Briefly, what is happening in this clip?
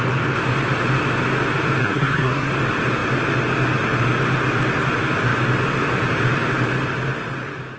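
Bakwan sayur (vegetable fritters) deep-frying in hot oil in a frying pan.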